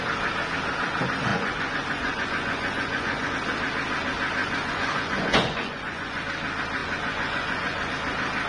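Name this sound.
sawmill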